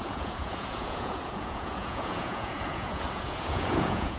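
Small waves washing up a sandy shore, with wind rumbling on the microphone; one wave swells a little louder near the end.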